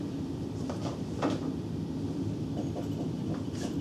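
Classroom room tone: a steady low hum with a few faint brief sounds, and near the end a short high squeak of a dry-erase marker writing on the whiteboard.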